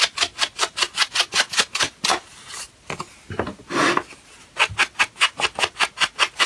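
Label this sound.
sponge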